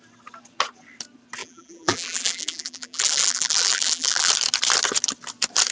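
Foil wrapper of a pack of hockey cards being torn open and crumpled: a dense crackling that starts about one and a half seconds in and is loudest in the second half, after a few light clicks of cards being handled.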